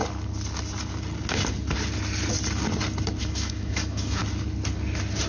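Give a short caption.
Bamboo sushi-rolling mat being pressed and handled around a maki roll: scattered soft clicks and taps, a few sharper ones, over a steady low hum.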